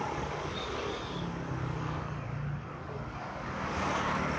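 Busy city street traffic: a steady mix of motorbike and car engines, with a vehicle passing closer and louder about four seconds in.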